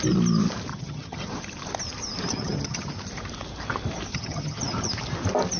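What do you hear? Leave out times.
Pigs grunting low.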